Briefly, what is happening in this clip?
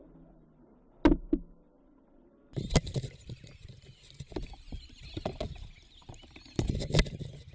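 Water splashing and crackling against an action camera held low on a paddled kayak, with frequent sharp knocks.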